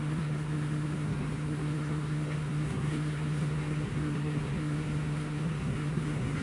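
Steady low hum with an even hiss over it, like a fan or appliance running. It does not change, and only a couple of faint ticks stand out.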